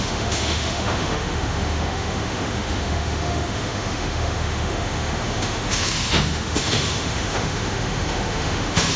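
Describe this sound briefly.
Automatic L-type shrink-wrap sealer and heat-shrink tunnel running.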